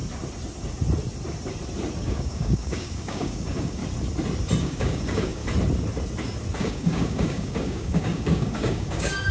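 JR West 223 series electric multiple unit rolling through a rail yard on a shunting move. Its wheels clack over rail joints and points above a low rumble that grows louder as it approaches, and a few brief high tones sound near the end.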